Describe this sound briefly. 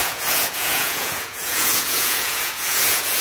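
A cloth rag rubbed by hand over a hardwood floor, working colour stain into the boards.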